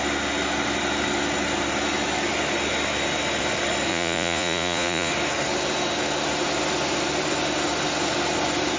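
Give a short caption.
Ninja Professional Plus blender motor running at full speed on its Auto-IQ smoothie program, churning a thick cream and condensed-milk mixture.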